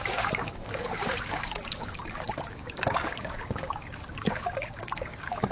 water on rocks, calm, manitoulin
Calm water light lapping onto rocks, summer (2008). Zoom H2 internal mics.
calm, rocks, water